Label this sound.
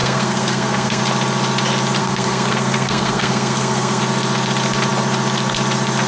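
fire engine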